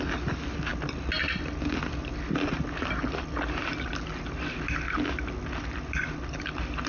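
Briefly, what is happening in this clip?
A person chewing a mouthful of salad greens with the mouth closed, with soft crunches and small wet mouth clicks. Two short low hums come through the mouth, and one sharper click.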